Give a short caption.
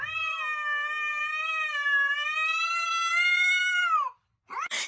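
A cat yowling in a face-off with another cat.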